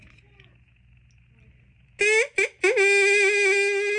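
Homemade drinking-straw whistle blown by mouth: after a quiet start, two short toots about halfway through, then a steady, reedy note held to the end.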